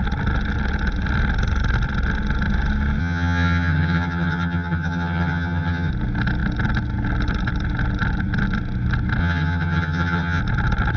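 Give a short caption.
Dirt-track race car's engine running hard at racing speed, heard from inside the cockpit, a loud steady drone whose pitch rises and falls slightly.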